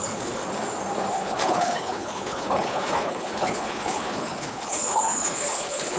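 Cabin noise of a moving bus: a steady rumble of engine and road with light rattles. Just before the end a loud hiss starts suddenly.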